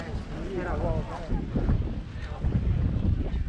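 Wind buffeting the microphone, an uneven low rumble, with people's voices in the background during the first second or so.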